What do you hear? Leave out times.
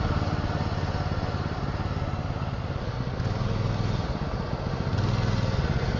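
Massimo MB200 mini bike's 196cc single-cylinder four-stroke engine running under throttle as the bike pulls away. It fades as the bike rides off.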